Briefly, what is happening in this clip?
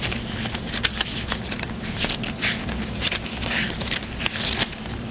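Pages of a paper instruction booklet being flipped and handled: a string of irregular paper flicks and rustles.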